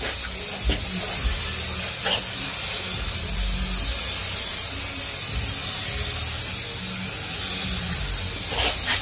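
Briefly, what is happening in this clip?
Aerosol spray paint can hissing steadily as paint is sprayed onto a plastic bumper grille, with a few brief clicks along the way.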